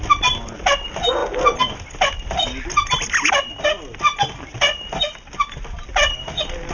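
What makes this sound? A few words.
dog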